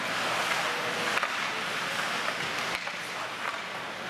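Ice hockey play: skates scraping across the ice in a steady hiss, with a couple of sharp clacks.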